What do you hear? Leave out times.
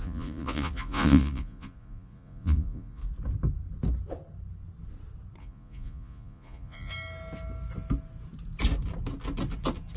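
Irregular knocks, thumps and rubbing from a flexible plastic hose being handled and pushed onto a marine toilet's fittings.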